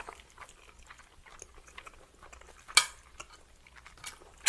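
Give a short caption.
Close-miked eating: chewing and crunching of kimchi and spicy bibim noodles, with many small clicks and a few louder noisy bursts spread through.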